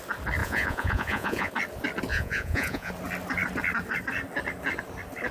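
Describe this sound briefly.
Poultry calling: a long run of quick, repeated clucks and chatter.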